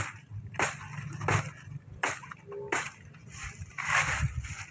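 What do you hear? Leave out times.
A blade chopping into the soft trunk of a banana plant near its base.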